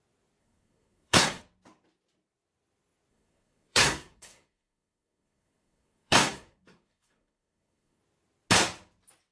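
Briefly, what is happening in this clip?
Umarex Beretta 84 FS CO2 4.5 mm BB pistol being fired.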